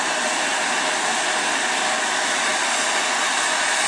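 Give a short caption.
Handheld butane cartridge torch burning with a steady rushing hiss, its blue flame heating a thin steel chainsaw starter spring red-hot before it is bent into a hook.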